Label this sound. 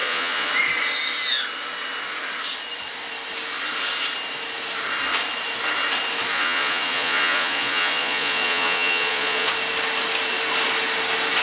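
vacuum cleaner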